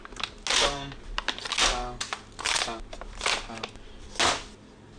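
Plastic bags and pouches of food set down one after another on a stove top: six sharp thumps, about one a second.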